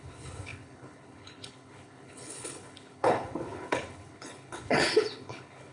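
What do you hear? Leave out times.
Metal spoons and chopsticks clinking and scraping against ceramic bowls during a meal.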